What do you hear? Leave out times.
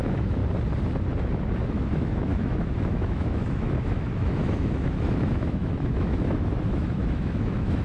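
Steady wind buffeting the microphone: a constant low rumbling noise with no distinct events.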